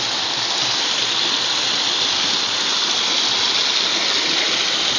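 A stream flowing steadily, an even, unbroken rush of water.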